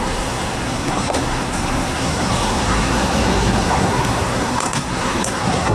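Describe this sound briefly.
Knife chopping on a wooden cutting board, slicing boiled offal and liver.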